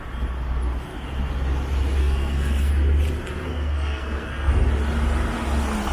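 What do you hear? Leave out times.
Downtown street traffic: cars and other vehicles passing, under a steady low rumble.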